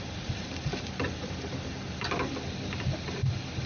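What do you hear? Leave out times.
Sliced eggplant and lotus root sizzling in oil in a frying pan, with several sharp clicks of tongs against the pan as the slices are turned.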